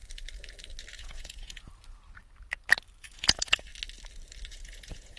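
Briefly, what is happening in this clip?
Underwater ambience as picked up by a submerged camera: a steady crackling hiss over a low rumble of moving water.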